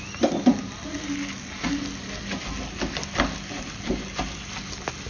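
Wooden spatula stirring a thick chicken masala in a pan, scraping through the mixture and knocking against the pan a few times.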